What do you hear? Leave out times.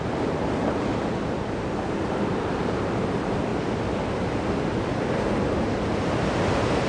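Big ocean waves breaking against a concrete seawall.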